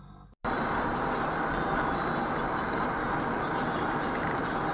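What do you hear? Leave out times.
Steady, loud road and engine noise of a car driving on a multi-lane road, heard from inside the car.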